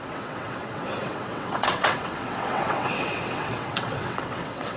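Phillips screwdriver driving a small screw into the plastic water-valve housing of a Brondell Swash 300 bidet, with two sharp clicks about two seconds in and a few lighter ticks later. A steady high-pitched whine runs underneath.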